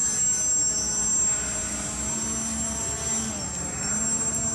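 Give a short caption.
Electric motor and propeller of a powered RC paraglider's backpack drive running.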